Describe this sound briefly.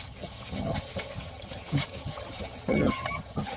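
Six-week-old beagle puppies moving about in grass and dry leaves.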